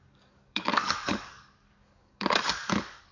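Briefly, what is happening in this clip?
XM1014 Benelli M4 Super 90 gel blaster shotgun being fired repeatedly, each shot a sharp plastic clack with a short ring.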